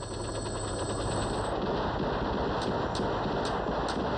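Dense, rapid automatic-weapons fire crackling over the steady drone of a helicopter, with a few sharper single cracks standing out in the second half.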